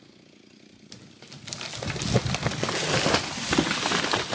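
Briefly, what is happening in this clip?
A chainsaw's running note drops and stops, and a single sharp crack follows a moment later.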